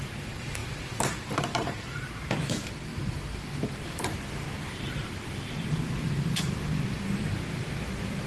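Small clicks and taps from handling wire, flux and tools during bench soldering work, about six in all, over a steady low hum.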